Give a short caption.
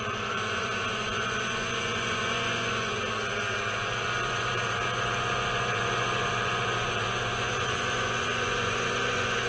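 Quadcopter drone's electric motors and propellers whining steadily in flight, heard from the drone's own onboard camera.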